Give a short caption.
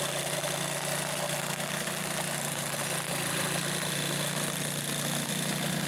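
Small outboard motor on a bathtub boat running steadily at low speed.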